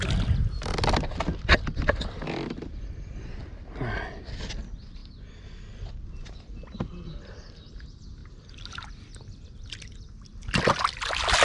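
Water sloshing as a catfish is held and let go in shallow water beside a kayak, then a loud splash about ten and a half seconds in as the released fish kicks off and swims away.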